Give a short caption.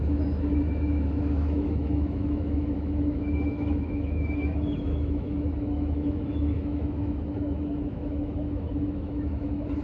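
Container freight train hauled by a WAG-9 electric locomotive, its wagons rolling past with a steady low rumble and a constant hum, getting slowly quieter as the train pulls away.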